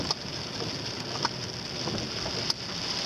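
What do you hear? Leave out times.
Car cabin noise while driving on a wet road: a steady hiss of tyres and road, with scattered sharp ticks.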